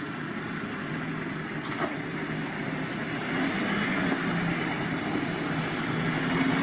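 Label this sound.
car engine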